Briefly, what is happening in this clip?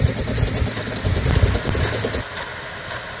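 Outdoor field ambience.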